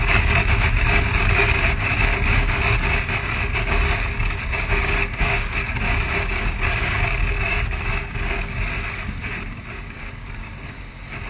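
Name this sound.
motorcycle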